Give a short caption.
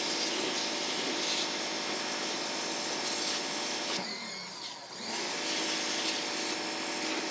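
Pressure washer at about 4,200 PSI, its jet blasting into a pumpkin's flesh.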